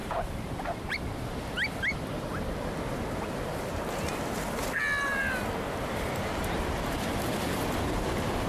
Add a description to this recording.
Soundscape of my visit to the island Texel made for World Listening Day, July 18th 2020, As many people I spend this summer holiday within the borders of my own country, rediscovering the Dutch landscape.